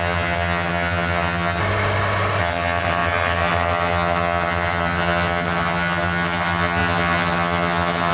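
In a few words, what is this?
tractor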